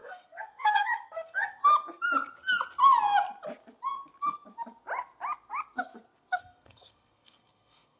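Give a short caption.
Central Asian shepherd (Alabai) puppy whimpering and yelping in many short, high-pitched cries.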